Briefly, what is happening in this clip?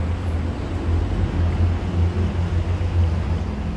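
Shallow river flowing over rocks, a steady rush, with wind rumbling on the microphone.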